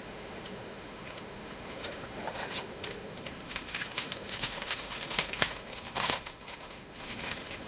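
Plastic-foil wrapper of a Topps football jumbo card pack crinkling and tearing as it is opened by hand. It starts about one and a half seconds in as a run of crackles and rustles and is busiest in the middle.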